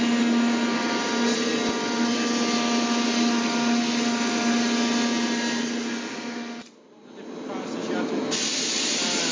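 CNC router running: a steady high-pitched hum from the spindle over a dense hiss. The sound drops away suddenly about six and a half seconds in, builds back up, and turns into a loud hiss near the end.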